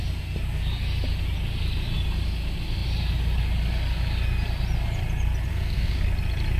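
Steady low rumble of outdoor background noise, with a faint hiss higher up.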